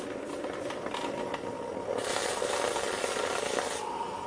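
Hot, just-solidified cast aluminium in its steel tube mould hissing in a bucket of water as it is quenched, steam boiling off. The hiss grows stronger about two seconds in and eases near the end.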